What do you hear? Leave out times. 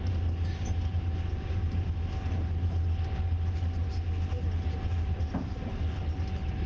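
Passenger train carriage running at speed, heard from inside: a steady low rumble of wheels on the rails, with a thin steady tone above it and a few faint knocks.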